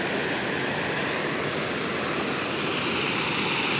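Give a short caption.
Water pouring over a low concrete weir across a river and splashing into the shallow channel below.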